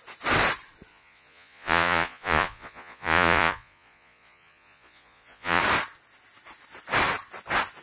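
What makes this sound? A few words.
pressure cooker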